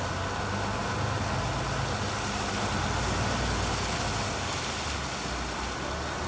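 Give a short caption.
A passenger canal boat's engine running steadily under way, a low drone, with the rush of water along the hull.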